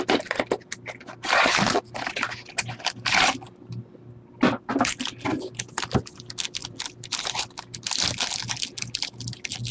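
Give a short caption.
Foil trading-card pack wrapper crinkling and tearing open, along with the handling of the small cardboard pack box.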